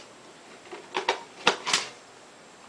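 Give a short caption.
A peanut butter jar knocking and rolling on a tile floor as a corgi paws and noses it. The clatters come irregularly, with a few sharp, louder knocks.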